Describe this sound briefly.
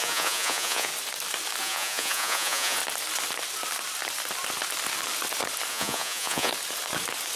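Steady rain falling, with a dense, even spatter of drops striking hard surfaces close by.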